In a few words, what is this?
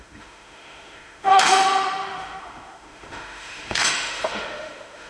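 bang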